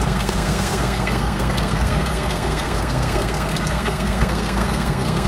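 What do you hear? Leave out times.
Heavy rain falling steadily, drops striking the window glass as short ticks over a constant hiss, with a low rumble underneath.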